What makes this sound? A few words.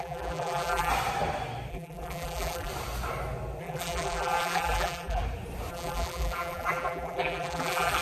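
breathing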